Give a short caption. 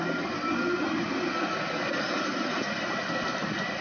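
Heavy earthmoving machines at work, a bulldozer, a wheel loader and dump trucks: steady diesel engine noise with rushing and rattling, and a few sharp metal clanks.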